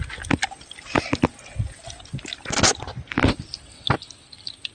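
Wet squishing and smacking of hands rubbing and packing tandoori masala marinade into cut chicken pieces: irregular squelches and slaps, the loudest a little after two and a half seconds in.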